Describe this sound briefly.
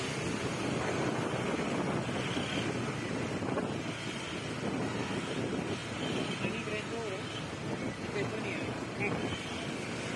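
Wind buffeting the microphone on a moving motor scooter, with the scooter's engine and street traffic underneath, rising and falling in strength.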